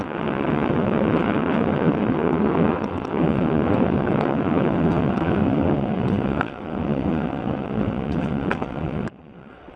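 Wind rushing over a helmet-mounted camera's microphone while a hardtail mountain bike's tyres roll fast over a dirt singletrack, with scattered small clicks and rattles from the bike. About nine seconds in it turns much quieter, and it cuts out briefly just before the end.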